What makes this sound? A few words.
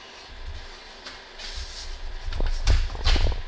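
knocking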